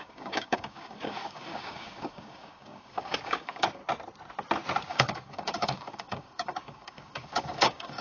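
Plastic knocks, clicks and scraping as an aftermarket double-DIN head unit is pushed and wiggled into the dashboard opening against the wiring bunched behind it. The knocks come thick and irregular, busiest in the second half.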